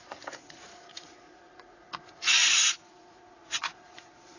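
Short hiss of air escaping at a car tyre's valve as a hand-held pressure tester is pressed on and off it, a sharp burst of about half a second a little past the middle, then a brief weaker puff a second later.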